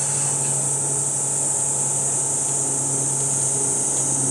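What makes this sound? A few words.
cicadas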